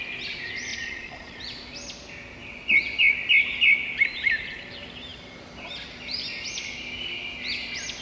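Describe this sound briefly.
Small birds chirping in repeated bursts of quick, high calls, with a faint steady hum underneath.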